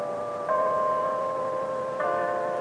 Old Main Lawn, Fayetteville, AR, USA - Alma Mater Bells, University of Arkansas Campus
Recording of the daily Alma Mater bells that sound from Old Main on the University of Arkansas campus. Recorded with an Olympus microcassette recorder.
25 October, 17:00